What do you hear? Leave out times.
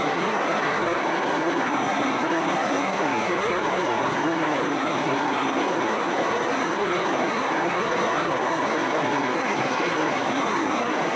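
JR Hokkaido 789 series 1000 electric train standing at the platform with its on-board auxiliary equipment and blowers running: a constant rush of noise with a steady low hum and a faint high whine.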